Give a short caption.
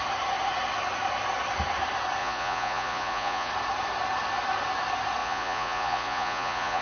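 Wagner Furno 550 heat gun blowing steadily, a constant rushing hum of its fan and air.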